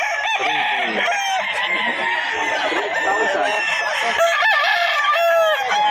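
Many gamecocks crowing and clucking at once, their calls overlapping continuously.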